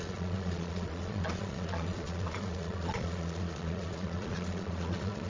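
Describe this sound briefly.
Fried rice sizzling in a nonstick frying pan as a plastic spatula stirs and turns it, with scattered clicks and scrapes of the spatula against the pan, over a steady low hum.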